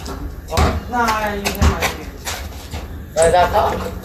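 A basketball hitting hard twice, about a second apart, as it comes off the hoop and bounces on concrete. Short shouted exclamations come between the hits and again near the end.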